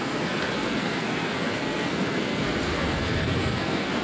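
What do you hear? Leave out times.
Ocean surf breaking on a beach: a steady rushing noise.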